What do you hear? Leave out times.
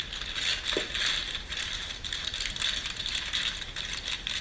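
Plastic bags of car suspension parts rustling and crinkling as hands rummage through a cardboard box and lift packets out, with three sharper, louder crackles in the later part.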